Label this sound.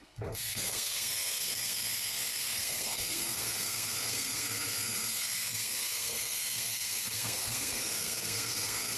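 water tap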